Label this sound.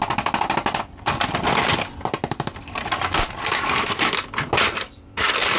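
plastic bag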